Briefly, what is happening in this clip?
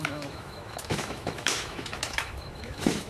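Sword blows striking shields and armour during armoured sparring.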